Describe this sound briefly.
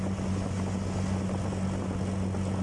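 Small engine of a motor rickshaw running steadily at cruising speed: a constant low drone, with road noise over it.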